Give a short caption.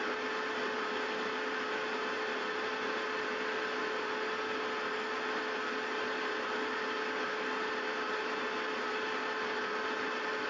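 Milling machine spindle starting up with an end mill in it.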